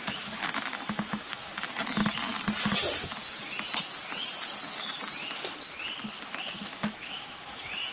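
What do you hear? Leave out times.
Small birds singing repeated short rising chirps and quick high notes, with scattered footsteps and knocks on a wooden floor.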